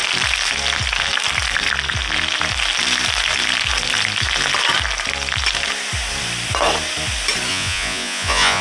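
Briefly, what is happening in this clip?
Chopped garlic frying in hot mustard oil in an aluminium kadhai, sizzling and crackling as a metal spatula stirs it and now and then scrapes the pan.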